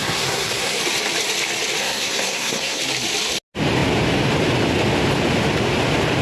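Steady rush of running water, broken by a brief cut about three seconds in. After the cut it is fuller, with water rushing fast down a concrete irrigation channel.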